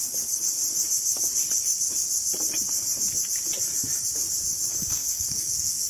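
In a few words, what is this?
insects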